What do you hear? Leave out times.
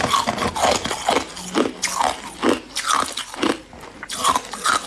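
Ice cubes bitten and chewed, a close, continuous run of sharp crunches and cracks as the ice breaks between the teeth.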